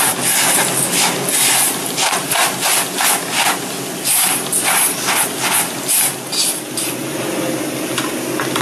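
Silicone spatula stirring and scraping graham cracker crumbs in a stainless steel bowl: a quick run of gritty scrapes and taps against the metal that thins out about six and a half seconds in.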